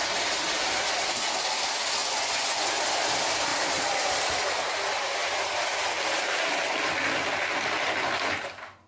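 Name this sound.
model train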